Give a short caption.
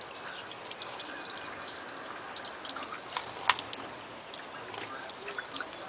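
Water from a small submersible-pump bubbler fountain trickling and splashing over river stones.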